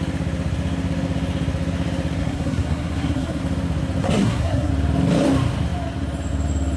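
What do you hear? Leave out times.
Kymco KRV 180 scooter's single-cylinder fuel-injected engine idling steadily on a test run after its fuel injector and throttle body have been cleaned.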